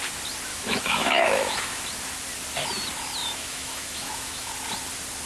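Leopards play-fighting, a mother with her cubs: a short, rough growling snarl about a second in, then a fainter growl near the three-second mark.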